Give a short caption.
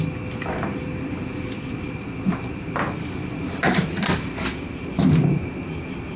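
Scattered clicks and knocks of plastic and metal parts as a trigger assembly is fitted by hand into a DeWALT D51256 16-gauge finish nailer, a dozen or so in all. A steady low hum and a faint high whine run underneath.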